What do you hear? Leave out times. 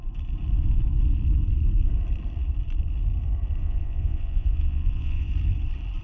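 Steady low rumble on the onboard camera of a high-altitude balloon payload. A fainter higher hiss cuts out and back in abruptly several times.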